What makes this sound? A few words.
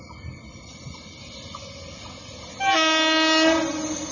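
train horn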